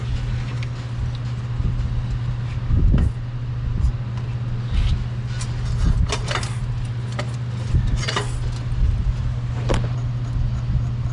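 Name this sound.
metal parts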